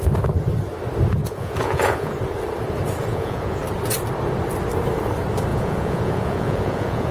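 Steady wind rumble on the microphone, with a few light knocks and clinks of hand tools being handled, the sharpest about one and a half seconds in.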